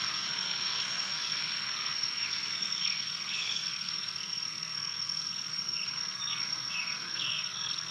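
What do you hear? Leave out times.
Dusk outdoor chorus of wild animals: a steady high-pitched trill or whine runs throughout, with many short, quick chirps and calls layered over it.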